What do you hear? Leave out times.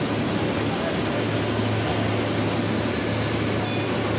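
Steady din of steel rolling mill machinery.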